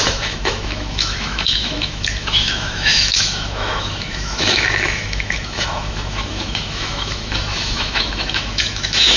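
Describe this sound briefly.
Close-up eating of garlic steamed prawns: wet chewing and lip smacks, with many short clicks and crackles as the prawn shells are pulled apart by hand, and a few longer hissing slurps of the sauce.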